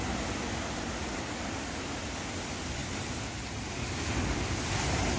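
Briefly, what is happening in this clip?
Heavy storm surf breaking and washing, with the rush of seawater spilling over a seawall and across a flooded patio.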